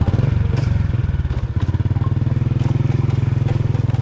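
Small motorcycle engine running steadily close by, with a fast, even putter. It comes in suddenly just after the start.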